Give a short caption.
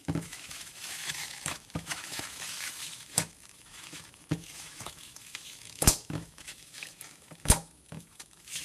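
Clear slime being mixed and squeezed by hand with cubes of melamine sponge to make jelly cube slime: sticky, squelchy handling noise broken by many irregular sharp pops and clicks.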